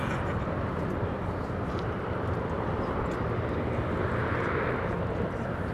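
Joby electric air taxi in flight, its six electric propellers giving a steady, even rushing hum with no engine note.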